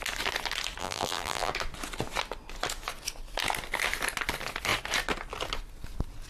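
Thin clear plastic packaging around a deck of game cards, crinkling and rustling in irregular crackles as it is worked open by hand and the cards are taken out.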